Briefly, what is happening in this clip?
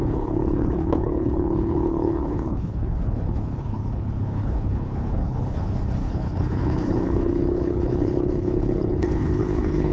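Puch 250 TF's two-stroke split-single engine running under way, its note shifting in pitch several times, over a steady rush of wind and road noise.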